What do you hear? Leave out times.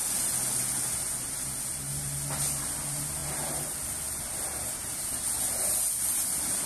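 Automatic gantry car wash running: rotating brushes scrubbing a car while water sprays, a loud, steady hiss and rush.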